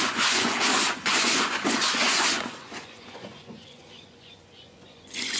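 Dry, crumbly fishing groundbait being worked by hand in a bucket: a run of rasping rubs, about three a second, for the first couple of seconds, then quieter. A short rustle near the end.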